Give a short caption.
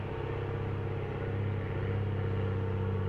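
Mercedes-Benz Unimog U1700L's straight-six diesel engine droning steadily under load as the truck climbs a steep dirt hill, heard from inside the cab.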